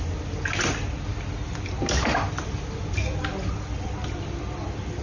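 Baby macaques moving about in a plastic tub of water: two short, sharp sounds about a half and one and a half seconds in, over a low steady hum.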